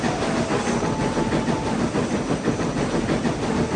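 Train running: a steady clattering rumble with hiss, and a faint high tone held for about a second and a half near the start.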